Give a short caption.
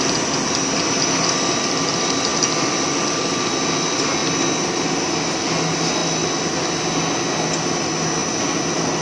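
Twin-screw snack food extruder line running: a steady machine drone with a constant high whine.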